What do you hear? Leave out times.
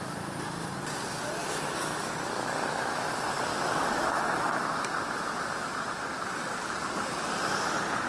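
City street traffic: a steady hum of passing vehicles that swells and fades as they go by.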